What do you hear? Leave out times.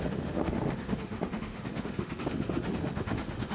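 Steam locomotive hauling a train of coaches past.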